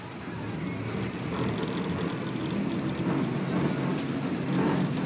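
Game-fishing boat's engines running, growing louder over the first two seconds or so and then holding steady.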